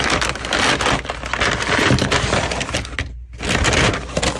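Kraft paper mailer bag crinkling and crackling as it is opened by hand, with a brief pause about three seconds in, then a little more rustling as the contents are slid out.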